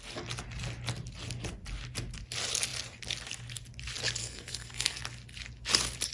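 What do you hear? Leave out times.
Clear slime full of chopped plastic drinking-straw pieces being squeezed and kneaded by hand.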